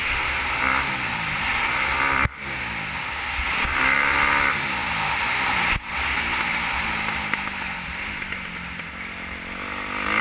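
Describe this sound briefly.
Motocross dirt bike engine, ridden hard around a track with wind rush on the microphone.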